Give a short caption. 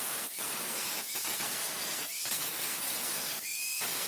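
An angle grinder's cutoff wheel is cutting a new sheet-steel floor pan, a steady hissing grind of abrasive on metal.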